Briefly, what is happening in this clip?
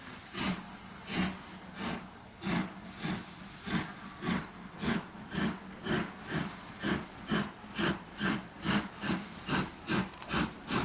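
LMS Jubilee class 45562 Alberta, a three-cylinder 4-6-0 steam locomotive, pulling away from a stand.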